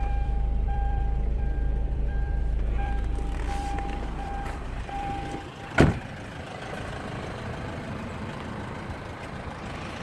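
2007 Hyundai Santa Fe's cabin warning chime beeping repeatedly, then the car door slams shut once about five and a half seconds in, followed by outdoor background noise.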